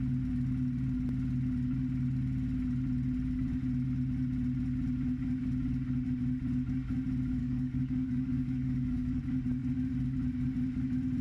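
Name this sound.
motorcycle engine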